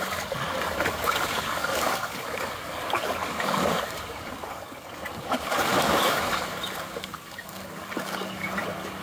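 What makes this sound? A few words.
waves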